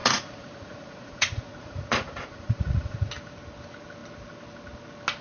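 Plastic building bricks clicking faintly as they are pressed together and handled, about five separate sharp clicks spaced irregularly, with some soft rustling of pieces near the middle.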